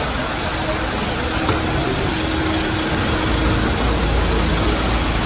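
A motor vehicle's engine running close by amid street traffic noise, its low rumble growing louder about three and a half seconds in.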